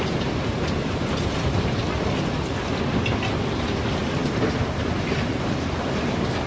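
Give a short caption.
Iron ore and river rock sliding and pouring down through an opening in a barge hold: a steady, dense rattling pour, heaviest in the low range, with scattered sharper clicks of single stones.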